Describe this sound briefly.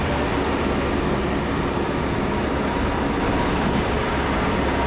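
Vehicle driving on a mountain road, a steady mix of engine and road noise with low wind rumble.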